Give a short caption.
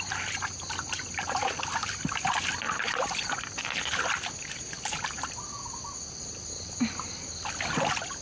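Water splashing and sloshing irregularly as hands scoop water and shift stones in a shallow stream, with a few knocks, over insects trilling steadily.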